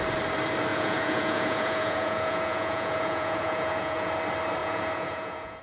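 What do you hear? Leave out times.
Metal lathe running, its tool taking a light cut on a spinning workpiece held in the chuck.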